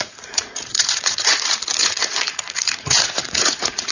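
Shiny plastic wrapper of a hockey card pack crinkling and tearing as it is ripped open by hand, a dense crackle that is loudest about three seconds in.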